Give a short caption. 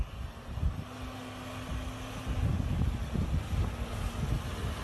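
Toyota Hilux pickup's diesel engine running steadily at low speed as the truck drives past through deep snow, with tyre and snow noise under the engine note.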